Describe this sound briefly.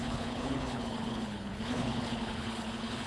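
A drone's electric motors and propellers buzzing steadily in flight, their pitch wavering briefly a few times as the throttle changes.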